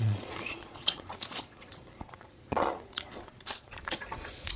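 Close-up eating sounds: chewing and biting fufu and goat meat, with wet mouth smacks and scattered clicks.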